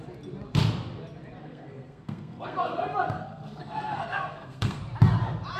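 Volleyball struck by hand: a sharp smack about half a second in and two more close together near the end, the last of them the loudest, with onlookers shouting in between.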